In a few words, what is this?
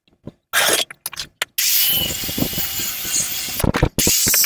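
angle grinder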